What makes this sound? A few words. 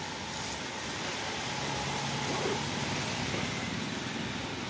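traffic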